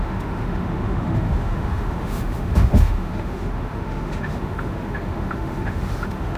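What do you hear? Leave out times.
Steady low road and engine rumble inside a moving car's cabin.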